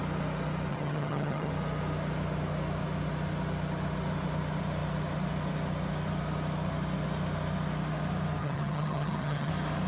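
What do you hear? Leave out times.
Diesel engine of a John Deere knuckleboom log loader running steadily while it handles logs, a constant low drone with no breaks.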